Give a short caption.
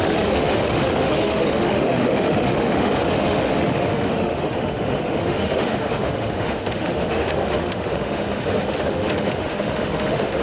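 Steady wind rush on the microphone and road noise from a moving motorcycle.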